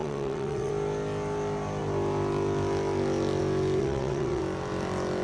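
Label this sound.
truck engine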